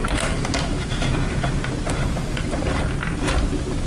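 A few light clicks and taps of a scope mount being handled on a rifle's 20 mm rail, most of them in the first second, then faint scattered ticks.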